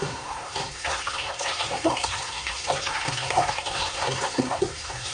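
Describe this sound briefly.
Kitchen tap running, its stream splashing over hands and a plant cutting into the sink as the roots are rinsed.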